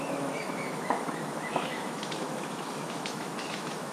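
Outdoor ambience: a steady background hiss with scattered short ticks and a few faint high chirps.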